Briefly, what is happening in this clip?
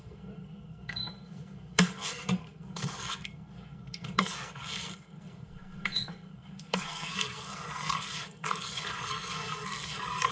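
A metal spoon stirring a wet cheese mixture in a slow cooker's stainless steel insert. First scattered clinks and scrapes of the spoon against the pot.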